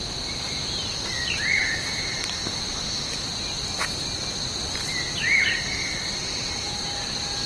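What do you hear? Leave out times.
Steady, high-pitched chorus of insects in woodland.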